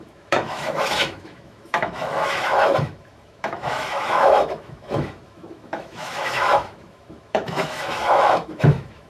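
Stanley No. 120 block plane with a freshly sharpened iron taking shavings off the edge of a board: about six strokes, each a rasping hiss about a second long, several of them starting with a light knock as the plane lands on the wood.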